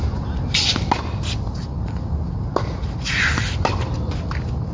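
Tennis ball struck by rackets in a rally: two sharp, loud string hits, about a second in and just before four seconds, each preceded by a brief swish. Softer ball impacts fall between them.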